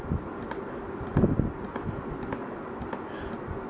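Scattered light clicks from working a laptop's pointer controls, with two low thumps, one at the start and one about one and a half seconds in.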